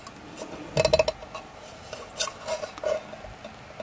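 Small clicks and light rattles from the tuner's enclosure being handled and turned over in the hand. There is a quick cluster of clicks about a second in, then a few faint ticks.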